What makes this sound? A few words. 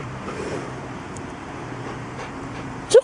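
dog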